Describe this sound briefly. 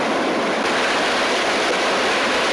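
Ocean surf breaking on a sandy beach: a loud, steady rush of waves and foam.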